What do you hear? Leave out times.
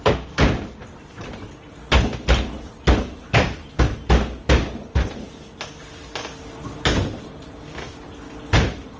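A dozen or so irregular knocks and thumps as a used RV window is pushed and worked into its cut opening in a camper's side wall, its frame knocking against the wall panel.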